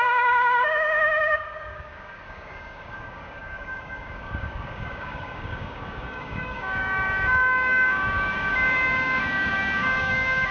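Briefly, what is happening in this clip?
Dutch ambulance two-tone siren, a high and a low note alternating as the vehicle passes on an emergency run.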